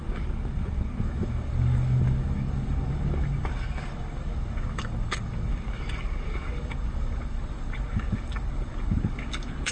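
Chewing and small crinkles of a paper food tray being handled, with scattered soft clicks, over a steady low hum inside a car.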